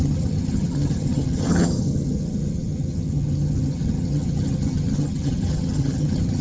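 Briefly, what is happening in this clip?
An LQ4 6.0-litre V8 in a Pontiac Trans Am is running loud through a 4-inch exhaust with a hot cam, with a little belt chirp from the accessory belt.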